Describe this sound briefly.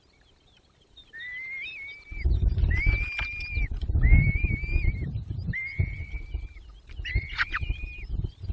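Peregrine falcon calling.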